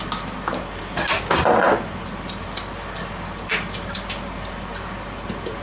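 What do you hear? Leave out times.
Clinks and knocks of spice containers being handled over a stainless-steel bowl while raw chicken is seasoned.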